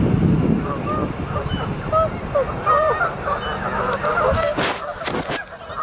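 Canada geese honking, many short overlapping calls from a flock on the water. A low rumble at the start and a few sharp clicks near the end.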